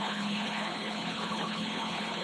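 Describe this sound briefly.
Small portable gasoline generator engine spun over with a cordless drill on its starter nut.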